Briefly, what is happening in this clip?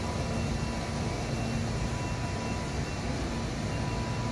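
Industrial laundry machinery running in a large hall: washer-extractors and an overhead conveyor system give a steady, unbroken drone with a strong low hum and a few steady higher tones.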